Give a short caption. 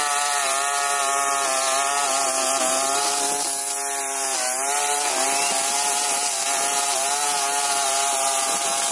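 String trimmer (whipper snipper) running while cutting grass, its pitch wavering up and down as it works.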